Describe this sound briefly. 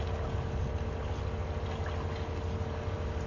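Boat engine running steadily: a low drone with a constant whine above it.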